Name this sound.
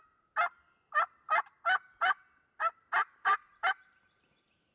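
turkey call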